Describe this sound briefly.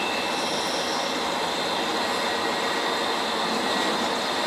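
Cabin noise of a Roslagsbanan narrow-gauge electric commuter train running along the line, a steady rolling rumble and hiss.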